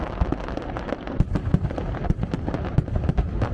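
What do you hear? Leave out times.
Fireworks display going off: a dense, continuous barrage of bangs and crackling from bursting aerial shells, with many sharp reports throughout.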